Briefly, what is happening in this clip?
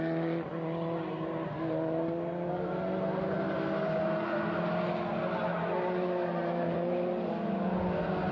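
Engines of a pack of open-wheel race cars lapping an oval together. Several overlapping engine notes rise and fall as the cars accelerate and lift through the corners.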